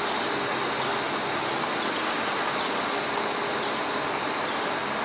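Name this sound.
street ambience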